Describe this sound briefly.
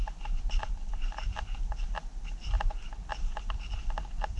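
Small wood campfire crackling.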